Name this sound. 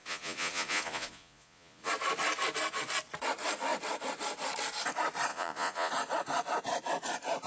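hand saw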